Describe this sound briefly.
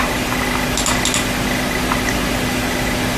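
A computer mouse clicking through software menus: about a dozen short sharp clicks at irregular spacing, some in quick pairs, over a faint steady hum.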